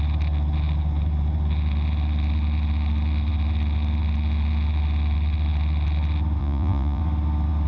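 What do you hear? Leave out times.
Cockpit sound of a Cessna 172 landing: engine at low power and air noise.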